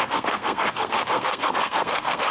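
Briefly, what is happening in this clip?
Small folding Silky hand saw cutting through a dead but sound cherry log in quick, even back-and-forth strokes.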